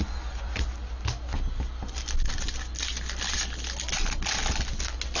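Trading cards being handled and flicked, with sharp clicks and snaps. In the middle comes a longer spell of crinkling and tearing as a foil card pack is ripped open.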